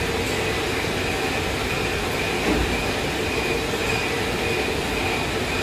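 Heavy-duty metal shaping machine running: a steady mechanical drone with a faint steady whine, and a slight low thump about two and a half seconds in.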